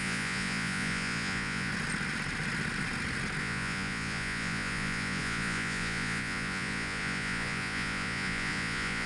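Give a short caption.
Racing kart engine running steadily, heard from the driver's helmet camera as a continuous rushing noise.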